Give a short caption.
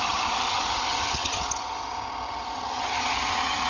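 Small electric desk fans running together: a steady motor whir with several faint pitched lines.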